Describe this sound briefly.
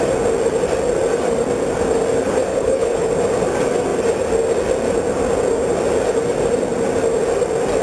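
10-head multihead weigher running with sweets loaded: a steady mechanical hum.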